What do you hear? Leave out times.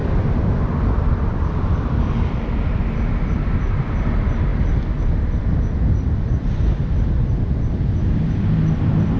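Steady road and traffic noise from a car driving on city streets.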